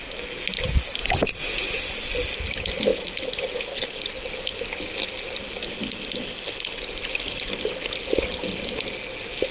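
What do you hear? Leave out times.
Water sloshing as heard from a camera held just under the surface, with a steady scatter of faint clicks and crackles.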